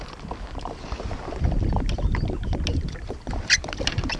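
Water sloshing against a kayak's hull, with wind rumbling on the microphone, strongest about two seconds in. A few light clicks and knocks sound through it, the sharpest near the end.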